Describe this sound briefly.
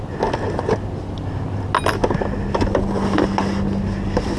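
Hands working in a metal gutter and its galvanized gutter guard, pulling at a squirrel nest of cushion stuffing: scattered sharp metallic clicks and scrapes.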